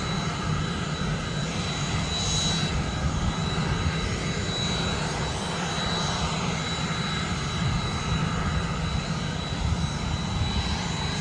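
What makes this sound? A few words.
helicopter turbine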